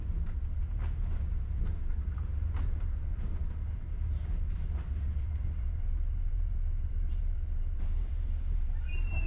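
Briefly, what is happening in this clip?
Service bus running: a steady low rumble.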